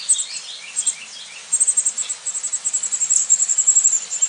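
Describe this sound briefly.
Northern cardinal fledgling calling.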